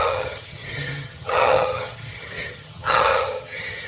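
A woman's faint, heavy breathing while doing push-ups: a short breath about every second and a half, four in all.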